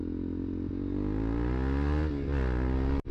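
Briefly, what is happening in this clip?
KTM Duke 200's single-cylinder engine on the move, loud through an aftermarket Akrapovic full-system exhaust with the dB killer removed.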